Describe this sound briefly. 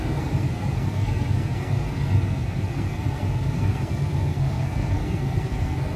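Car engine and tyre noise heard from inside the cabin while driving: a steady low drone.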